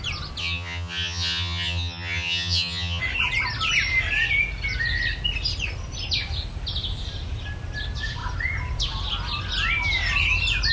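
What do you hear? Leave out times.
Many wild birds singing and chirping together, with overlapping short calls and whistles throughout over a faint low background rumble.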